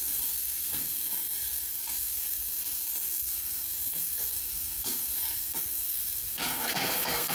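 Sliced onions sizzling in a stainless steel skillet as they sweat down, stirred and scraped with a spatula to loosen the stuck fond from the bottom. From about six and a half seconds in, a run of sharp clicks and scrapes as metal tongs knock against the pan.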